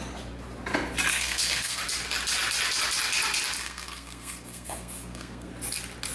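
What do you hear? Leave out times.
Aerosol spray paint cans being handled off-canvas: rapid rattling and clicking of the mixing balls as cans are shaken, and metal cans clattering against each other.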